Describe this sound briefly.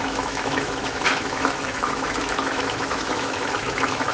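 Potato-and-egg curry bubbling and sizzling steadily in a pan.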